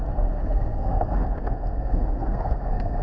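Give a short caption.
Toyota LandCruiser 4WD driving slowly over a rough off-road track: a steady, loud low rumble of engine and drivetrain, with occasional sharp knocks.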